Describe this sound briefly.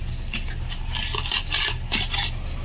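Cleaning rod pushing and pulling cotton patches through a Walther CCP pistol barrel. It makes faint, scratchy rubbing strokes and small clicks of the rod and gloved hands against the metal, irregular throughout, over a steady low hum.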